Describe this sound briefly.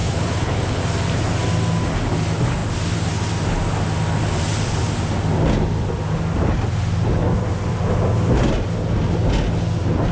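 200 HP Mercury outboard running steadily under throttle while the deep-V hull runs through chop, with water rushing past and wind buffeting the microphone.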